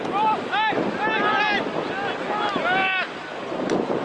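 Wind buffeting the camera microphone, heard as a steady rumbling rush. Over it comes a run of short, high-pitched arched calls for about three seconds, and there is a single sharp click near the end.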